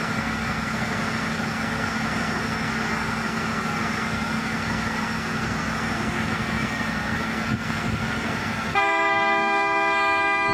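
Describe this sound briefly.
Track-laying machine's engine running steadily.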